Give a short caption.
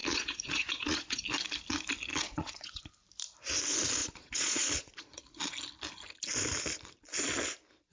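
Close-miked eating of spicy malatang noodle soup: rapid, crunchy, wet chewing.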